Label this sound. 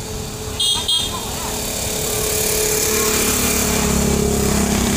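vehicle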